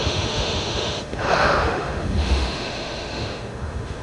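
A man sniffing deeply through his nose while wearing a black disposable face mask, smelling it for odour: three long, hissy breaths in a row.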